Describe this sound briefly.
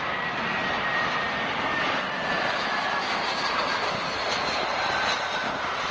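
Airbus A320 jet engines on landing approach and touchdown: a steady loud rush with a thin high whine that slowly drops in pitch as the airliner passes.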